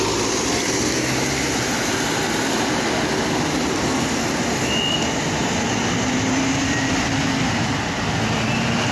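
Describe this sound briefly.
Street traffic and vehicle engines running and passing, broken by two abrupt cuts.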